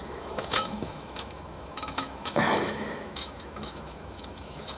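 Light, scattered metallic clicks and clinks of a steel feeler gauge set as its blades are handled and one is slid into the valve clearance gap at a rocker arm.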